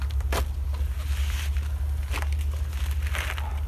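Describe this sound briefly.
Hands sifting through loose compost tipped out onto a plastic ground sheet.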